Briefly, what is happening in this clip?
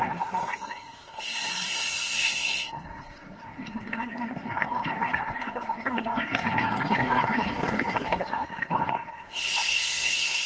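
Scuba diver breathing through a regulator underwater.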